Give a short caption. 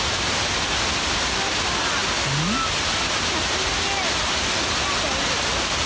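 Shiraito Falls, a wide curtain of many thin waterfalls over a cliff into a pool, giving a steady rushing hiss of falling water.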